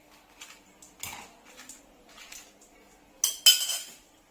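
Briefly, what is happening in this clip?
Steel kitchen utensils clinking and knocking against each other in a few scattered strokes.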